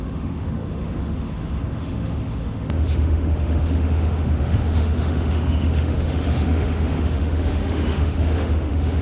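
Outdoor street ambience: a steady low rumble of traffic with birds chirping. The rumble grows louder about two and a half seconds in.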